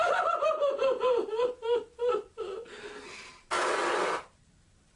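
A man's voice in exaggerated mock sobbing: a string of pulsing, falling wails for about two and a half seconds. Near the end comes one loud, noisy blow of the nose into a sweater sleeve.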